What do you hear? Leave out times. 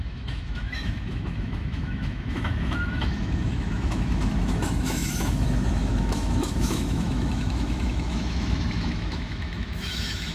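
Colas Rail Freight diesel locomotive passing.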